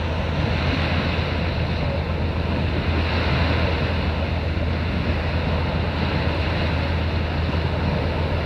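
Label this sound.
surf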